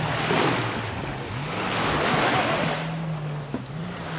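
Waves splashing and wind rushing in surges, over a steady low engine hum.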